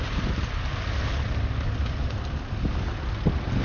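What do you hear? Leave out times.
Wind buffeting the microphone.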